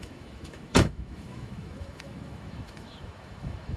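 Low rumble of a slowly moving car heard from inside, with one sharp knock about a second in.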